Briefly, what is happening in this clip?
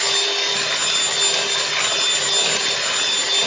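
Miyako electric hand mixer running steadily at medium speed, its beaters whisking eggs and sugar in a bowl: a constant motor whine over a whirring, sloshing noise.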